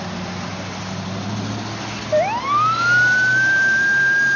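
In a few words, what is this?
ambulance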